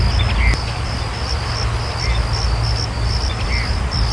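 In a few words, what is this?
insects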